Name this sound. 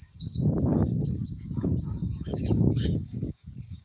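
finch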